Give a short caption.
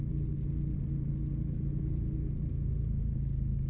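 Motorcycle engine running at a steady cruise, holding one even engine note, over a low, constant noise of wind and road.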